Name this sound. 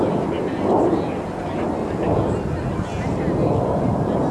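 voices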